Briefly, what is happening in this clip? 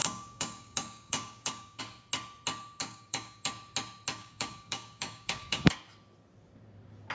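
Hammer blows on a pin punch, driving the roll pin out of the hand wheel hub on a machine flywheel's shaft.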